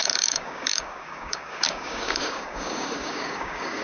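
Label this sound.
fishing reel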